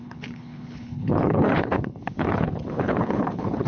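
Loud, gusty wind noise on a phone microphone that starts suddenly about a second in, mixed with rustling and crackling as the camera brushes through dry scrub.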